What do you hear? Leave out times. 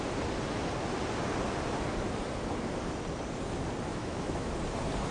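Ocean waves and wind at sea: a steady rushing noise that slowly swells and eases.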